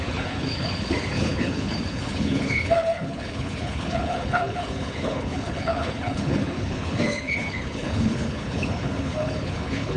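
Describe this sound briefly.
Railion covered hopper freight wagons rolling past, with a steady rumble of steel wheels on rail. Frequent short wheel squeaks and occasional clicks rise over the rumble.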